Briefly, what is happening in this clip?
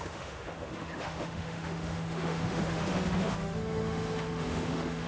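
Wind and sea water rushing past a sailboat under way, with wind buffeting the microphone.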